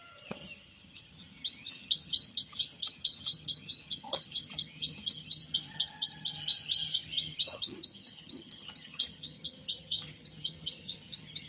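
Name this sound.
chick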